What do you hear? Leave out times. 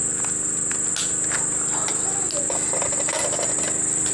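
A steady, high-pitched insect chorus drones without a break. A few light taps are heard now and then.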